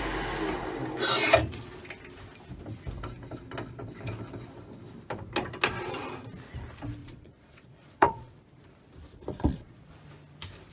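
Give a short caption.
Wood lathe running.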